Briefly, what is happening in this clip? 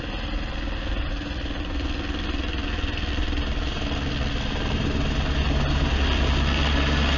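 Helicopter approaching with a load slung on a long line beneath it.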